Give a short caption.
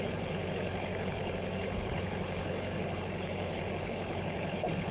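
Wood-Mizer LT70 portable band sawmill running steadily, with two sharp knocks, the first the louder.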